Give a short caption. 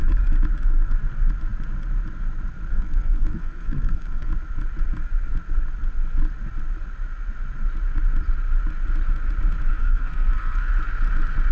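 Wind buffeting and road rumble on a bicycle-mounted camera's microphone while riding along a street, with a steady hiss.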